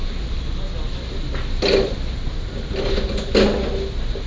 群賢公園, Da'an District - in the Park
in the Park